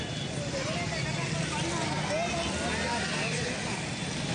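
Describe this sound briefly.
Outdoor street-market ambience: scattered voices talking over a steady rumble of road traffic.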